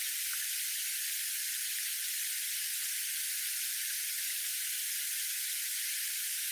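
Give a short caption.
Steady, even high-pitched hiss, like white noise, that does not change.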